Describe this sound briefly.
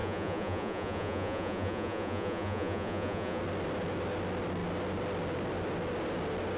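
Bobcat skid steer loader running loud and steady, heard from inside its cab while it drives.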